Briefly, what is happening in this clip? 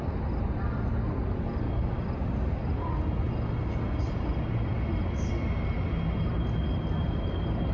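Steady low rumble of city and rail-yard background noise.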